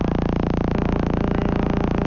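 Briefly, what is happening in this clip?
Steady low rumble of a crowded indoor arena's ambience.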